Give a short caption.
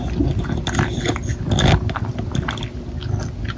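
A cat crunching dry kibble from a bowl: faint, irregular crunches and clicks.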